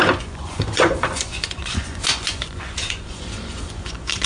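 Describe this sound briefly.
Clicks and scrapes of a screwdriver prying apart the small plastic motor and gear housing of a car's electric door-lock actuator.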